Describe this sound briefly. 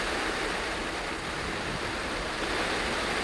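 Heavy rain on a moving car and its tyres hissing on the flooded road, heard from inside the cabin as a steady rushing noise that swells and eases a little.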